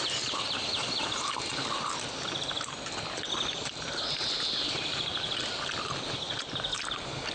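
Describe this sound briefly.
Crunching and chewing of crispy battered fried chicken, with many sharp crackles throughout, over birds chirping and trilling in the background.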